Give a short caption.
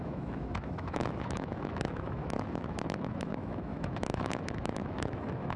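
Large fireworks display at full barrage.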